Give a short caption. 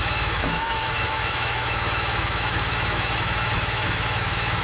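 Cordless drill spinning a wire wheel brush against a freshly cast copper ingot held in a bench vise, scrubbing the surface clean.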